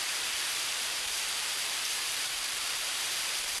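A steady, loud rushing hiss with no pitch and no breaks, cutting off abruptly just before the end.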